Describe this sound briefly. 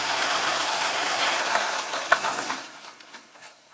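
Yanmar YT333 tractor's diesel engine running at low speed with a ticking, rattling clatter.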